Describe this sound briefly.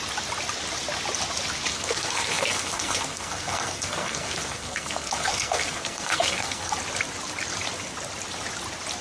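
Shallow tidal river water trickling and lapping among stones and gravel.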